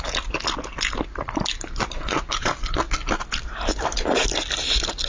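A mouthful of soft, sauce-braised meat being bitten and chewed, giving a dense run of short mouth clicks, several a second.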